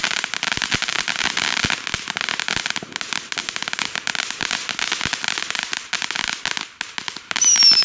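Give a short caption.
TNT Iron Horse ground fountain firework spraying sparks with dense, continuous crackling.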